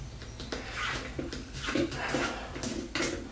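A nylon nut being unscrewed by hand from the threaded plastic shank under a toilet tank, with light scraping and scattered small clicks of plastic on plastic.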